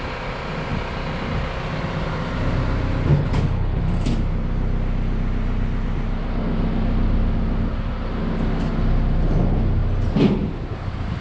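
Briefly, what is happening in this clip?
2015 Isuzu NPR HD box truck idling: a steady low engine hum.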